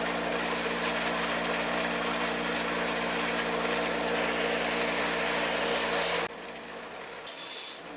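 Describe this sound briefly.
Bench grinder running with a brass wire wheel, scrubbing white corrosion off aluminium wiper-motor parts pressed against it, a steady motor hum under dense brushing.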